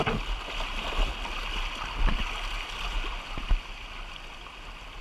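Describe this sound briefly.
Fast river current rushing and washing around a swamped, capsized canoe, a steady hiss of moving water with a low rumble, broken by a few brief thumps.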